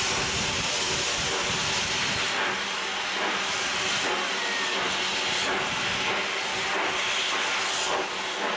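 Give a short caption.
Steam tank locomotive No. 90 hissing steam steadily.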